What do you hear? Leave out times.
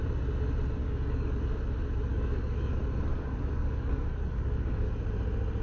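2020 Harley-Davidson Heritage Softail's V-twin engine running steadily as the motorcycle rides along the road.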